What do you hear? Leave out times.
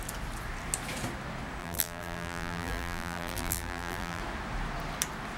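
Scattered sharp clicks and taps at irregular intervals from a Shiba Inu on a tiled floor, as it snaps at and picks up thrown dog biscuits, over a steady low background rumble.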